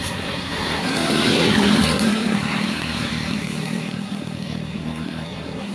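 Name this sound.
motorcycle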